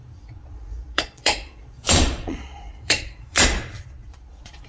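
Ball-peen hammer striking a chisel against the hardened steel inner race of an old differential bearing, cracking the race to get it off the shaft without a press. Five sharp metallic blows with a short ring, the third and fifth the loudest.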